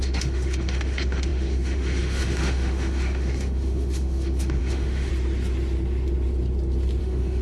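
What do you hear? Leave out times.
Steady low rumble of a small car's engine idling, heard inside the cabin, with light rustling as a hairband is put into the hair.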